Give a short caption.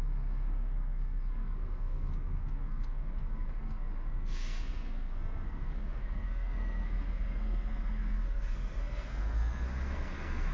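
Steady low rumble of a car driving through city traffic.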